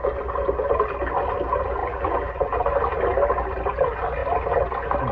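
Thick blended beet and carrot juice pouring in a steady stream from a bowl through a mesh strainer into a stainless steel pot of juice, splashing into the liquid below.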